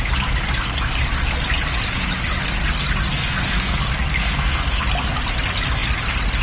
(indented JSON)
{
  "title": "Oakwood Cemetery, Austin, TX, USA - Cemetery Irrigation Duct 1",
  "date": "2015-11-01 17:10:00",
  "description": "Recorded with a pair of DPA 4060s and a Marantz PMD661",
  "latitude": "30.28",
  "longitude": "-97.73",
  "altitude": "173",
  "timezone": "America/Chicago"
}